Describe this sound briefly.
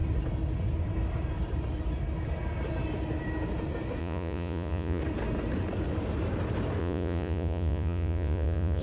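Freight train's covered hopper and tank cars rolling past: a loud, steady noise of steel wheels on the rails.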